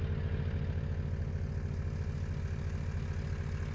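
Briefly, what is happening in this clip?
Toyota Land Cruiser 76 Series engine running steadily under way.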